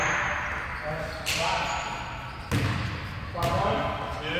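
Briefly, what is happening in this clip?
Basketball bouncing and being dribbled on a hardwood gym floor, with sharp knocks scattered throughout. Players' voices call out over it, echoing in the large hall.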